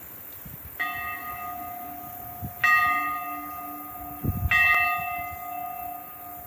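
A church bell in a stone bell gable struck three times, about two seconds apart, each stroke ringing on into the next. There is a brief low rumble just before the third stroke.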